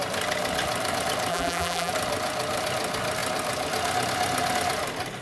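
Domestic sewing machine running steadily while sewing a zigzag stitch, its motor whine under a rapid run of needle strokes; it stops about five seconds in.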